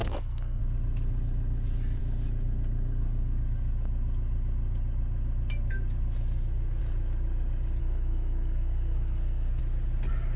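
Steady low rumble of engine and road noise inside a moving shuttle van, with a few light clicks and rattles.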